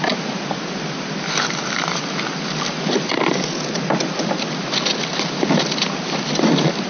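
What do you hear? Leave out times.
Gear being handled on a plastic kayak's deck as a plastic soda bottle is worked under the bungee cords: a handful of irregular short knocks and taps.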